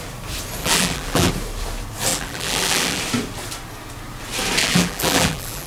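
A few scattered knocks, clicks and rustles of someone moving about and handling things, the sharpest knock about a second in and another cluster near the end.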